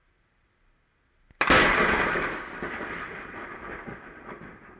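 Thunder from a very close cloud-to-ground lightning strike about 250 m away: a sharp crack about one and a half seconds in, then a loud rumble that fades over the next few seconds and cuts off suddenly near the end. A faint hiss comes before the crack.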